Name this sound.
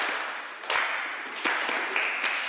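clapping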